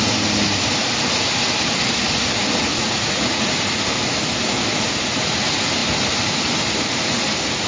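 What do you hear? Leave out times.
Steady rush of a waterfall close by, an even roar of falling water.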